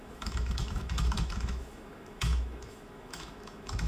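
Typing on a computer keyboard: bursts of key clicks, with a pause and one louder single click about two and a half seconds in.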